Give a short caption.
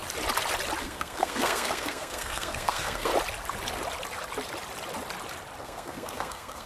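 Small waves lapping, a steady watery wash broken by many small, irregular splashes.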